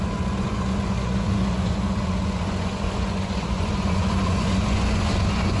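Large intercity coach's diesel engine running steadily at low revs, a deep even hum that grows slightly louder near the end as it comes close.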